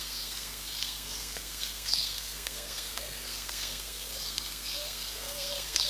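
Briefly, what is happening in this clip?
Small birds chirping repeatedly in short high calls, over a steady low hum.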